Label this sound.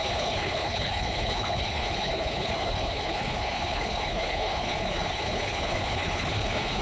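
steam locomotive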